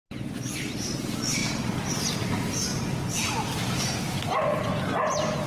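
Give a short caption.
Animal calls: short high chirps repeating throughout.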